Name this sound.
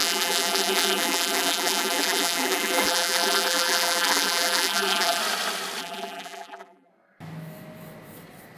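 mixer grinder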